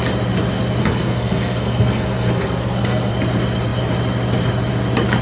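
Metal spatula scraping and tapping on a frozen steel ice-cream plate as the mixture is spread thin, with a few sharper clicks near the end, over a steady low hum.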